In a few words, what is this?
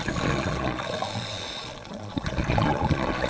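boat wake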